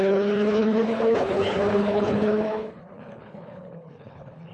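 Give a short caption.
Ford Fiesta WRC rally car's turbocharged four-cylinder engine at full attack over several passes. It revs up through the gears, and the pitch drops sharply at each shift or lift, again and again.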